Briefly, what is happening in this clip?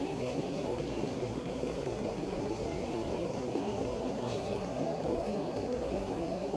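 River water rushing steadily between rocks at the water's edge, a deep even rush, with a few faint ticks from handling.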